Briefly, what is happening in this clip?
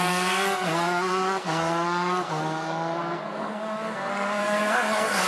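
Racing kart engine running hard on track, its pitch wavering up and down with the throttle and climbing in short rises, heard in separate clips joined by abrupt cuts.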